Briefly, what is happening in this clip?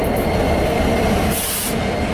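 A train's railroad cars rolling by on the rails: a steady, loud rumble of wheels on track, with thin high-pitched wheel squeal running through it.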